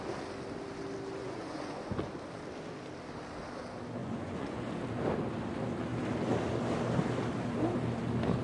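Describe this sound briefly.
Powerboat engines running as boats cross rough waves, with surf and wind buffeting the microphone. One engine hum holds steady for a while and fades.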